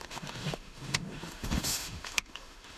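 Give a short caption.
Scattered metallic clicks and clinks of shotgun shells and a shotgun's action being handled as a shell is taken out.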